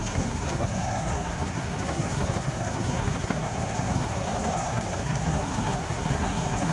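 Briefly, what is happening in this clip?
Standard combine harvester running while it harvests a standing grain crop: a steady, loud mechanical din of its diesel engine and the working header and machinery.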